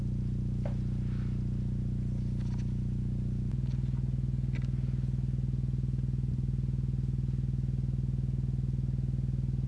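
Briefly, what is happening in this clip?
A Tang Band 5¼-inch subwoofer driver in a 3D-printed enclosure plays a 15 Hz square-wave test tone as a steady low buzzing tone.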